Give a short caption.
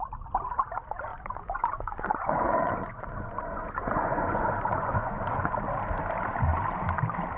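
Muffled underwater noise from a camera held below the sea surface while snorkeling.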